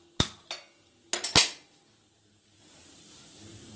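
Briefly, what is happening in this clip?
A stainless steel pan clanks on a gas stove's metal grate: a handful of sharp metallic knocks and clicks with a short ring.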